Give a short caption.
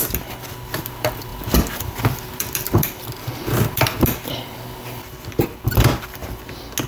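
Grey plastic cell holder being pried and pulled off a pack of A123 26650 lithium iron phosphate cells: irregular plastic clicks, creaks and knocks, a dozen or so.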